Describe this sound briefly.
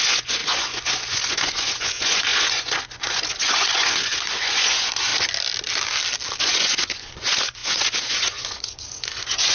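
Styrofoam take-out container being stomped and crushed under Harley-Davidson Slash boots on concrete. Continuous crunching and crackling, broken by many sharp cracks as the foam snaps into pieces.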